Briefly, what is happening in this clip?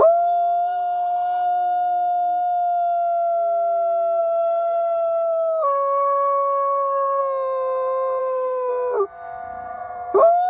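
Gray wolf howling close to the microphone.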